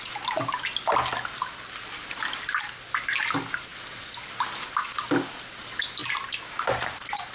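Water in a plastic tub stirred by a rubber-gloved hand: scattered small splashes and drips, faint and irregular.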